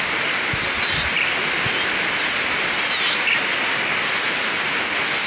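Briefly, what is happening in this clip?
Insects droning on one steady high note over a faint outdoor hiss, with a few short chirps scattered through.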